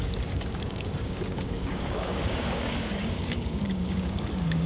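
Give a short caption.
Battered whiting fillets deep-frying in a pot of hot oil.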